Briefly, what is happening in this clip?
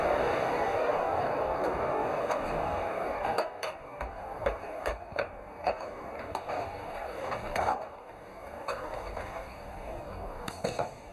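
Inside a TGV EuroDuplex.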